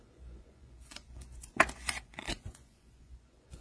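A trading card being slid into a rigid clear plastic top loader: a few light plastic clicks and scrapes, starting about one and a half seconds in.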